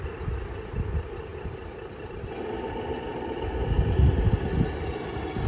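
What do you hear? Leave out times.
Traxxas TRX6 six-wheel RC truck's electric motor and drivetrain whining as it drives, with bursts of low rumble now and then.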